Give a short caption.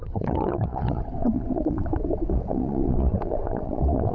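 Water moving and gurgling, heard underwater: a continuous muffled churning with scattered sharp clicks.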